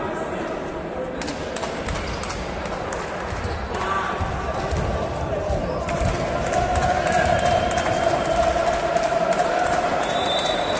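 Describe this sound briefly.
Indoor volleyball rally: sharp thuds of the ball being struck, under shouting from spectators and players that echoes in a large sports hall.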